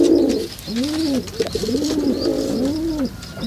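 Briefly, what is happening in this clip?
Domestic pigeons cooing: a quick run of rising-and-falling coo notes.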